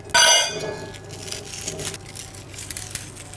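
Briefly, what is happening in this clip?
Kitchen glassware clinking as it is handled on a worktop.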